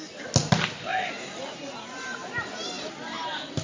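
A football being kicked on a grass pitch: two sharp thuds in quick succession about half a second in and another near the end, with spectators shouting.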